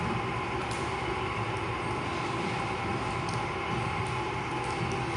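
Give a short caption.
Fingernails picking and scratching at clear adhesive tape stuck to a tabletop, giving a few faint scratches and ticks over a steady background hum.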